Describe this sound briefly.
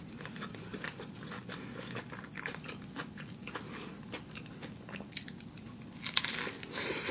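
A person biting into an Impossible Burger and chewing, with irregular small crunches and mouth clicks.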